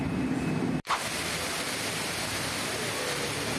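Street traffic noise with a vehicle engine running, cut off abruptly about half a second in, followed by a steady rushing of water from a wall fountain pouring into a pool.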